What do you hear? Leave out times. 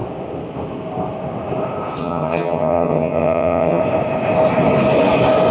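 Afrosiyob (Talgo 250) high-speed electric train approaching along the station platform. Its running noise grows steadily louder.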